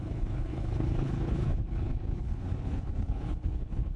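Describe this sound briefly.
Kawasaki Ninja 650R's parallel-twin engine running under way, under heavy wind buffeting on the microphone.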